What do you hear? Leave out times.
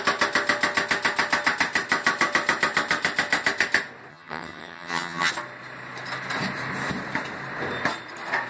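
Excavator-mounted hydraulic breaker hammering into a concrete road in a rapid, even stream of blows.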